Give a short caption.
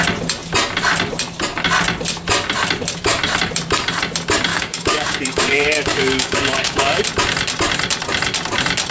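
1911 Tangye AA 'Benzoline' single-cylinder stationary petrol engine running on its original magneto ignition, with a rapid, steady mechanical clatter.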